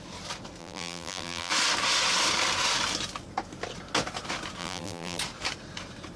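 Paper fries carton and wrapper rustling and crinkling as they are handled, a loud burst about one and a half seconds in that lasts over a second. A few short sharp clicks follow.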